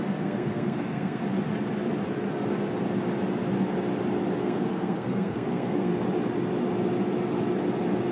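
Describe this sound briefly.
Automatic car wash tunnel machinery running steadily, a constant mechanical hum with a faint high whine, heard through the viewing-window glass.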